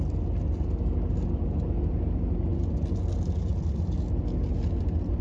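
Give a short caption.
Steady low drone of a sleeper bus's engine and tyres on the road, heard from inside the cabin while it drives at a constant pace.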